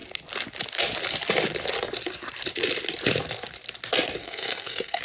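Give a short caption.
Shiny gift-wrapping paper crinkling and tearing as a present is unwrapped by hand, in irregular sharp rustles.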